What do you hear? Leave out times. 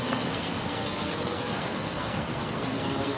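Outdoor ambience: a steady background hum with short, high bird chirps scattered throughout and a faint steady high whine.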